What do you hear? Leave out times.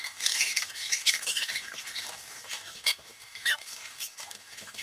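Quick high-pitched squeaks and squeals from a group running and chasing about on a wooden floor.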